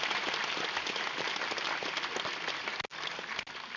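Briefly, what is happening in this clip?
Audience applauding.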